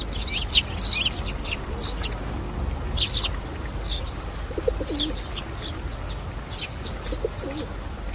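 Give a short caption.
A flock of Eurasian tree sparrows chirping, many short high chirps coming in busy flurries with thinner spells between, with the flutter of wings as birds land and take off. A steady low rumble runs underneath.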